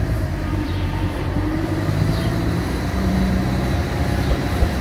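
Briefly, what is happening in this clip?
A car's engine running at low speed with tyre and road noise, heard from inside the car. A faint whine rises and falls with the speed.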